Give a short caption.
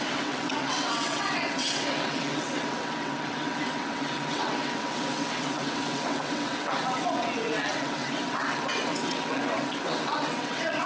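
Small restaurant dining room: a steady machine hum with a thin high steady whine, a few sharp clinks of dishes and cutlery, and snatches of voices.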